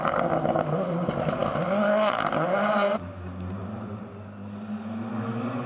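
Rally car engine revving hard, its pitch swinging up and down, with sharp cracks in between. About three seconds in it cuts off abruptly to a quieter rally car engine running steadily, its pitch slowly rising as the car approaches.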